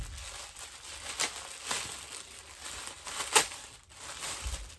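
Plastic bags and packaging rustling and crinkling as hands dig through black plastic garbage bags, with a few sharp crackles, the sharpest about three and a half seconds in.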